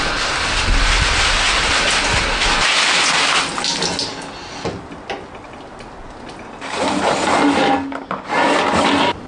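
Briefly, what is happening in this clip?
Water spraying from a hand-held hose nozzle onto potted trees and their mulch.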